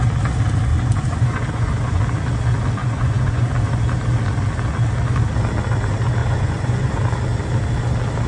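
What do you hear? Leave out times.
A pot of dough-flake soup at a rolling boil on a gas burner: a steady bubbling and flame noise with a low hum.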